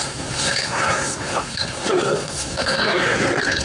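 Irregular rustling and scuffing with a few small clicks and knocks: a person moving on marsh grass while handling and positioning a tripod.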